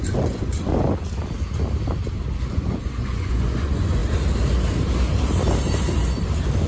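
Freight cars rolling slowly past close by, with steel wheels rumbling steadily on the rails and a few clacks in the first couple of seconds.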